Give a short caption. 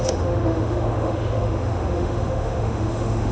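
A steady low mechanical drone, with a few short, high chirps from small birds scattered over it.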